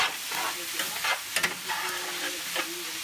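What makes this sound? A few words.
frying meat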